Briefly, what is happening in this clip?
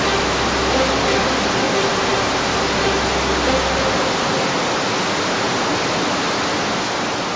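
Heavy, steady rush and splash of a 30 m waterfall swollen with snowmelt, pouring onto rocks.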